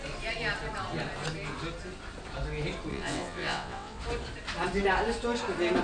cologne, apostelnstrasse, bekleidungsgeschäft
soundmap: köln/ nrw
atmo in einem bekleidungsgeschäft, mittags
kundengespräche, kleiderbügel, hintergrundsmusik
project: social ambiences/ listen to the people - in & outdoor nearfield recordings
4 June, ~12:00